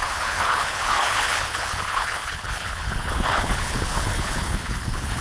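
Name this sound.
skiing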